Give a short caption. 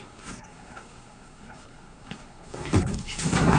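Trading card packs and boxes being handled on a table.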